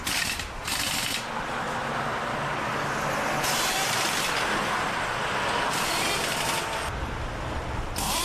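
Steady outdoor road-traffic noise with a low engine rumble, swelling with hiss a few times as vehicles pass.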